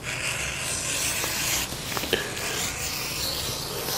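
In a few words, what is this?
leather strap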